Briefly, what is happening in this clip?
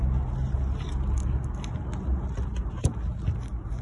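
Scattered light clicks and taps of a wrench and hands on metal around a timing belt tensioner, over a low rumble of handling noise.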